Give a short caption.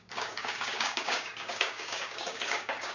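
Clear plastic packaging crinkling and crackling in rapid, irregular bursts as hands pull it open to free a small toy figure.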